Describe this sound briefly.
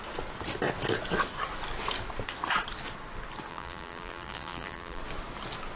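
Shiba Inu dogs chewing pieces of cooked ribeye steak: irregular sharp clicks and smacks of teeth and jaws.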